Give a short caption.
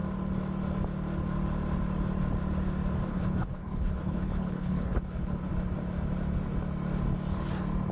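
Honda scooter's engine running steadily at cruising speed under a ragged wind rumble on the action camera's microphone.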